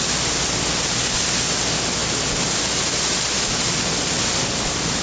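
Steady hiss of room tone and recording noise, with no speech.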